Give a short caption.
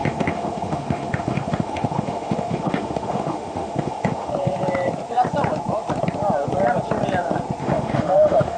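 Footballs being juggled and kicked by many players: a stream of irregular soft thumps of ball on foot, under a background of indistinct voices talking.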